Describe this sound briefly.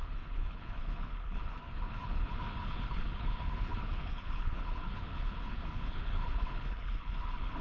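Wind rushing over the microphone with the rasp of a snowboard sliding and carving over groomed snow: a steady, fluctuating rush with a deep rumble and a thin steady whistle above it.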